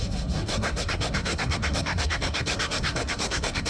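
A paintbrush scrubbed rapidly back and forth on a stretched canvas, about eight scratchy strokes a second, stopping abruptly at the end.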